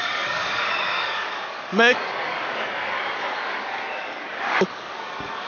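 Steady crowd noise in a basketball arena during free throws, with one sharp knock about five seconds in.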